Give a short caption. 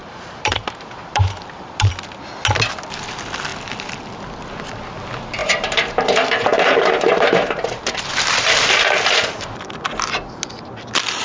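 Hatchet chopping a resin-soaked pine log on a wooden chopping block.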